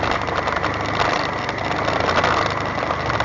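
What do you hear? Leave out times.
Engine of a four-seat side-by-side utility vehicle running at low speed over rough rock, its pitch rising and falling with the throttle.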